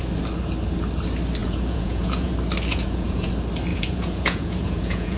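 Husky puppy chewing a raw chicken neck, with irregular wet clicks and crunches of bone, one sharper crack about four seconds in.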